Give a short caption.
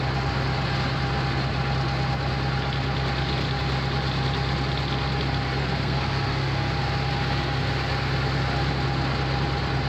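Auto-rickshaw's small engine running steadily while the three-wheeler is driven along the road, heard from the driver's seat, with a thin steady whine over the engine note and road noise.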